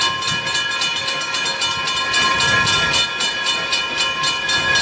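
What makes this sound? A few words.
steam whistle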